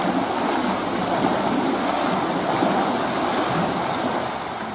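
Pool water splashing and churning as a person standing in it kicks one leg forward and back and pulls the arms through the water, easing off slightly near the end.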